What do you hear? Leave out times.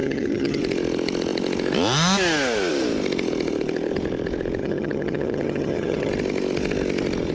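Top-handle chainsaw ticking over between cuts.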